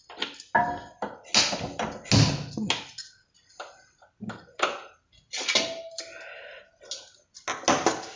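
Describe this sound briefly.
Cookware being handled: a string of separate clanks and knocks with short pauses between them, as a heavy black dosa tawa is set onto a gas stove and moved into place.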